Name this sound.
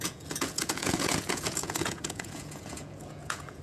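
cockatiel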